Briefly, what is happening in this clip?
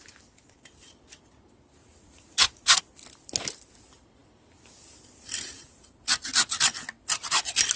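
A knife cutting and scraping at thin branches.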